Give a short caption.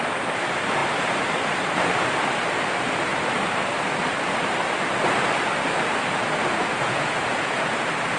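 Steady rush of a shallow, rocky river flowing over riffles and stones.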